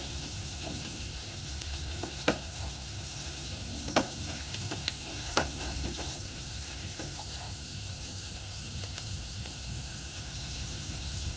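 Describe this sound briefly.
Potatoes and French beans sizzling in a nonstick frying pan as they are stirred with a silicone spatula. Occasional sharp knocks and scrapes of the spatula against the pan come through.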